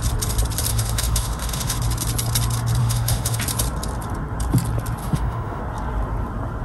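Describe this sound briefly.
Kittens playing in a crocheted basket.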